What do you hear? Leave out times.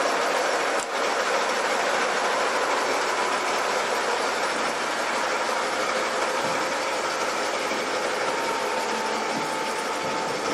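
Railway turntable turning with a steam locomotive standing on it: a steady, even mechanical rumble and hiss with no breaks.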